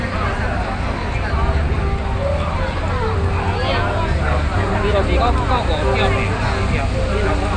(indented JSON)
{
  "title": "National Dr. Sun Yat-sen Memorial Hall - Holiday Plaza",
  "date": "2013-09-29 16:37:00",
  "description": "Holiday Plaza on the market with the crowd, Square crowd of tourists and participants from all over the protests of the public, Sony PCM D50 + Soundman OKM II",
  "latitude": "25.04",
  "longitude": "121.56",
  "altitude": "15",
  "timezone": "Asia/Taipei"
}